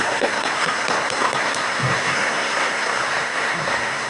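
Audience applauding. A few loud separate claps stand out in the first two seconds, over steady clapping from many hands.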